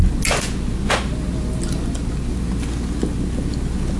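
Eating sounds from a steak torta sandwich being handled and bitten: a few short clicks and knocks in the first second or so, then faint mouth sounds.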